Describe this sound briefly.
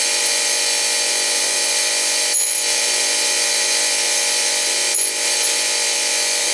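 Belt-driven bench drill press running with a steady whine while drilling holes in a flat steel strip.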